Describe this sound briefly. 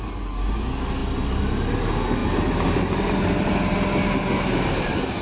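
Bulldozer's diesel engine working.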